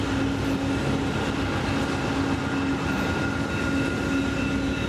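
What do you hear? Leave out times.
VIA Rail GE P42DC diesel locomotive running as it leads a passenger train slowly into the station. The engine rumbles steadily, with a steady high squeal from the wheels on the track.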